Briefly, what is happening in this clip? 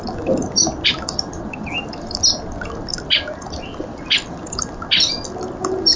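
Small birds chirping and tweeting in short, scattered calls throughout.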